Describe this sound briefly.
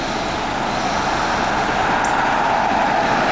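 Road traffic.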